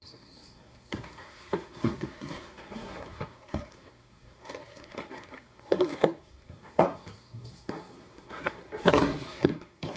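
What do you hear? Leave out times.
A cardboard delivery box being handled and unpacked.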